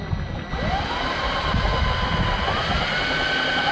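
Cordless drill motor spinning up with a rising whine, its pitch stepping higher about two and a half seconds in and then holding steady.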